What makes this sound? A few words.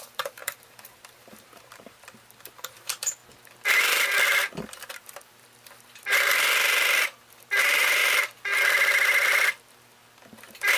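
sewing machine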